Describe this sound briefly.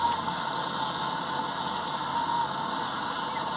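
Brazing torch flame hissing steadily while a 5% silver brazing rod is melted onto a weakened copper refrigerant line to stiffen it, with a steady high-pitched tone running through it.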